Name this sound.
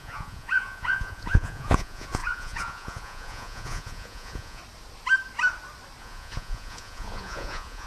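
dog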